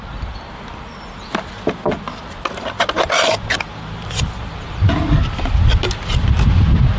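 Unpacking noises of cut-crystal bowls and a cardboard box on a wooden table: a run of clicks, knocks and scraping, loudest in a dense rustle of cardboard and paper about three seconds in. A few more knocks come near the end as a bowl is lifted out of the box.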